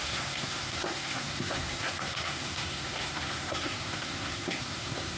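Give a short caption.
Finely chopped onion frying in hot olive oil.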